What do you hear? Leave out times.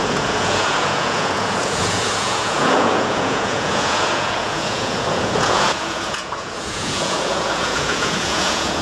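Horizontal Dingler steam winding engine running slowly.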